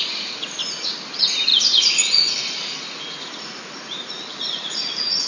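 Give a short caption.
Many small birds chirping and chattering together, with a couple of brief lulls, over a faint steady hiss.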